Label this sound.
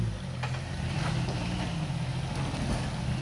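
jeep engine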